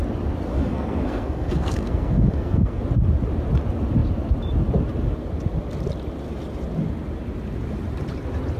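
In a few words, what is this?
wind noise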